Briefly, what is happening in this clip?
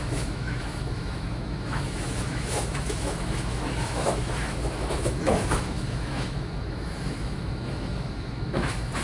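Grappling on foam mats: bodies and gi cloth shifting, rustling and thudding irregularly.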